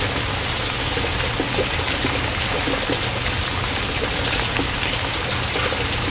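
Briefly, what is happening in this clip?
Steady recorded rain: an even hiss with a fine patter of drops. It serves as the background bed of a subliminal affirmation track.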